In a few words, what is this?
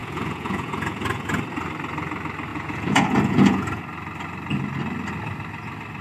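tractor engine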